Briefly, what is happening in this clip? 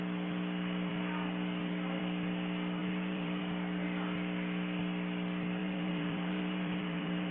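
Steady electrical hum, a constant drone of several pitched tones strongest at the low end.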